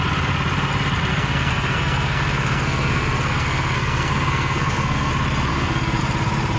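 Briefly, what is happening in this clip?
Woodland Mills HM122 bandsaw mill running steadily, its gas engine driving the band blade through a log cant.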